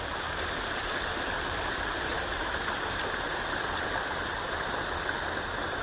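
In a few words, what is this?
stream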